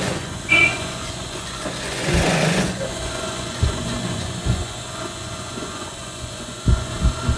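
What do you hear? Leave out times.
Industrial lockstitch sewing machine stitching in short runs.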